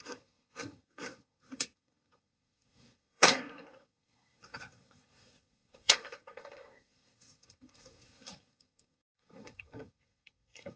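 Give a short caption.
A screwdriver working on the screws of an old three-phase induction motor's metal end cover.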